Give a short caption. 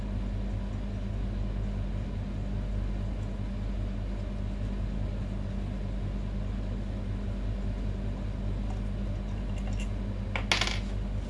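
Steady low machine hum in the background.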